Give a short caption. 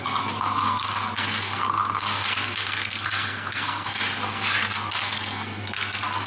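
Checkers clacking and sliding on a wooden backgammon board in quick, irregular clusters of clicks as moves are played, with dice rolled onto the board, during fast play of long backgammon (nardy).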